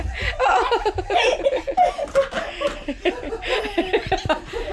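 People laughing in quick, short bursts, mixed with a little talk.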